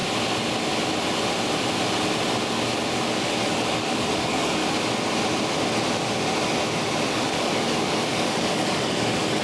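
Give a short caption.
Steady drone of a Scottish Aviation Bulldog's four-cylinder Lycoming piston engine and propeller in cruising flight, heard inside the cockpit.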